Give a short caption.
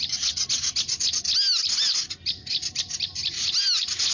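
A dense, harsh chatter of small songbirds' scolding calls mixed with rapid high chirps.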